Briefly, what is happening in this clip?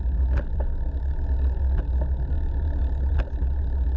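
Steady low rumble of wind buffeting an action-camera microphone and bicycle tyres rolling on a concrete path. Scattered light clicks and knocks from the bike run through it.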